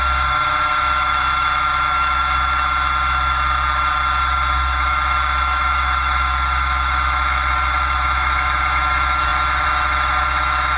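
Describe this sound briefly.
Mikado Logo 600SX electric RC helicopter in flight, heard from a camera bolted to its frame. The motor and gears give a steady whine at an even pitch, with the rotor's whir beneath it.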